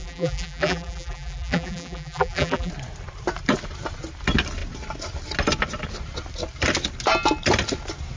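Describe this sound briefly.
Steady series of sharp blows, a hand tool striking a hard material over and over.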